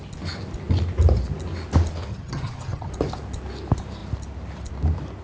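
A metal spoon stirring rice flour in a stainless steel plate, working in hot oil: faint, irregular scrapes and light clicks of the spoon against the metal.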